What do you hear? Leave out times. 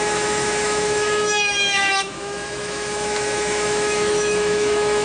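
Router in a router table running with a steady high whine while a half-inch round-over bit cuts walnut stock fed along the fence, making a dowel.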